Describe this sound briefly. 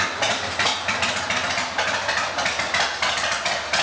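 2000 Harley-Davidson Softail Standard's Twin Cam 88B V-twin idling through aftermarket Vance & Hines exhaust pipes, loud and pulsing.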